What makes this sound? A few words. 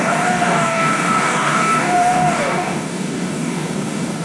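electric chainsaw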